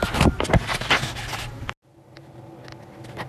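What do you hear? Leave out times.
Hardcover notebook handled on a wooden table, its cover and pages opened and smoothed, with crisp clicks and paper rustles. After a short break, a felt-tip marker scratches faintly on the paper in short drawing strokes.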